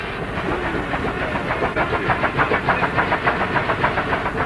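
Steam mill machinery running: a fast, even rhythmic clatter of about seven beats a second that comes up about two seconds in and eases near the end, over a low steady rumble.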